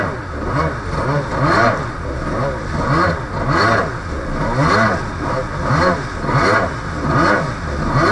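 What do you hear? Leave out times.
Two-stroke jet ski engine running at a steady pitch with water rushing past.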